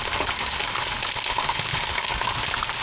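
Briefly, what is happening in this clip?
Flour-and-egg-coated pieces of fresh fish frying in hot oil in a pan: a dense, steady crackle and sizzle.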